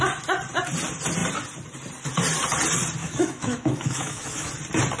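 A small dog clawing and scratching at a cardboard box, scraping and tearing the cardboard in quick irregular strokes with sharp clicks. Near the start it gives a short run of quick whines.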